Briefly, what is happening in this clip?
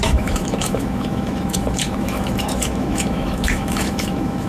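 Close-miked wet eating sounds: a bare hand squishing and mixing rice with curried potatoes on a steel plate, with chewing and many sharp, wet mouth clicks. A faint steady hum runs underneath.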